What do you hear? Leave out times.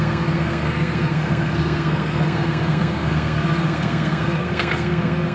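Engine of a horizontal directional drilling rig running steadily with a constant low hum.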